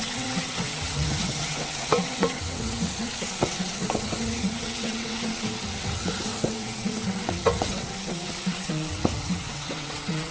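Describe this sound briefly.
Garlic, tomato paste and freshly added diced tomatoes sizzling in a pot while a wooden spoon stirs them, with light scattered taps of the spoon against the pot.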